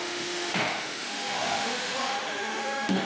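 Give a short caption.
Four sharp hammer knocks.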